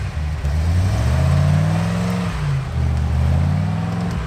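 Off-road 4x4 engine revving, its pitch climbing and dropping back twice.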